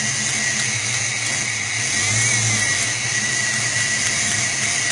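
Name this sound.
car engine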